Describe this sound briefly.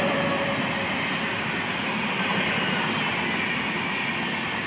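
Express train hauled by an electric locomotive running through a station at speed close by, a steady loud rush and rumble of the coaches' wheels on the rails.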